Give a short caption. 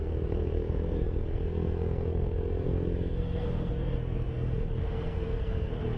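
Rusi Sigma 250 motorcycle engine running steadily at road speed, with heavy wind rumble on the microphone.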